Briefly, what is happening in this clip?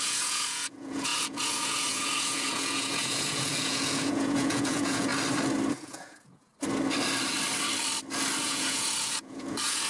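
A bowl gouge cutting the inside of a wooden bowl spinning on a Record Power lathe: a steady rushing scrape of shavings coming off, with the lathe's motor humming underneath.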